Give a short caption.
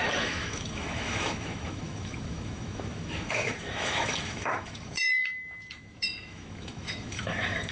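Close-miked mouth sounds of a man chewing a large mouthful of spaghetti.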